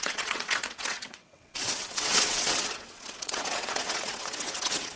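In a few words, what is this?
plastic bag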